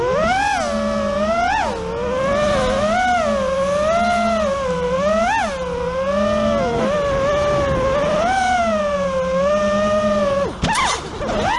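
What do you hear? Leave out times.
FPV freestyle quadcopter's brushless motors and propellers whining steadily.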